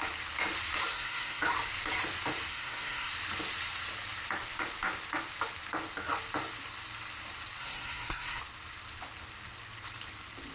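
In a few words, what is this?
frying pork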